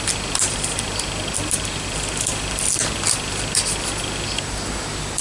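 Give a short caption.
Small, irregular crackles and ticks of paper and foam adhesive dimensionals being handled: pads pressed onto a die-cut and backing papers picked off with the fingernails.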